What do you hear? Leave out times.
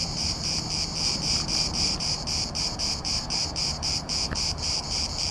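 Insects chirring in a steady, fast-pulsing high drone.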